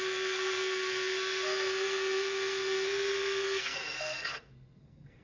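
Electric retractable landing gear of a Banana Hobby YF-23 RC jet running: a steady high whine with a hiss, which wavers briefly and then cuts off suddenly about four and a half seconds in.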